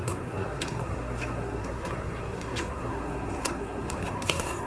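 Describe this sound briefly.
Close-up eating sounds: chewing and biting, with scattered sharp clicks of a spoon and fork against plates, over a steady hum.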